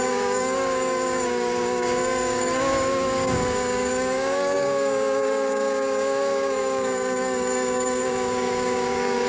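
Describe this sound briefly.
Panda 280 racing quadcopter's four T-Motor 1804 brushless motors and propellers whining steadily, heard close up from a camera on the frame.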